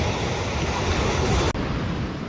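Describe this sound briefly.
Small waves breaking and washing on a pebble beach, with wind buffeting the microphone.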